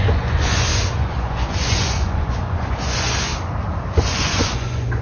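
Push broom's bristles swept across a concrete floor: four swishing strokes about a second apart.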